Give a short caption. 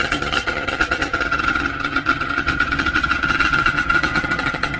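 Racing ATV engines idling at a start line, with a steady high tone running under them.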